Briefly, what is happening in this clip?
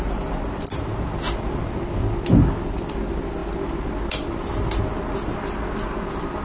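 Small metallic clicks and ticks of a Torx screwdriver tip working in the screw holes of a disassembled folding knife's handle parts.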